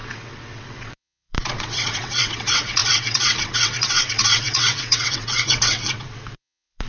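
A spoon stirring milk in an aluminium saucepan, scraping and clinking quickly and continuously against the pan for about four seconds. It begins with a sharp click and is set off by two brief gaps of dead silence.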